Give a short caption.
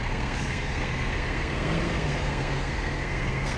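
Medium-duty wrecker tow truck running while it maneuvers.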